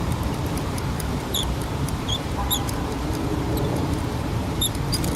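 A small bird giving short high chirps every second or so, over a steady low outdoor rumble.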